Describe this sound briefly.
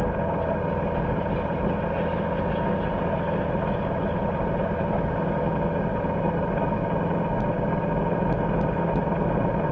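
Golf cart driving steadily, its motor droning at an even pitch over tyre and road noise.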